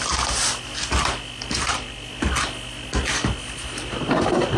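Light rustles and clicks come in short irregular bursts about every half second, and the loudest cluster about four seconds in is a hand standing a small paper box upright on the floor.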